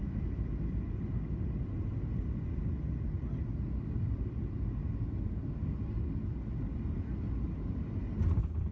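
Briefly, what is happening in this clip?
Cabin noise inside a Boeing 737-800 on final approach: a steady rumble of engines and airflow.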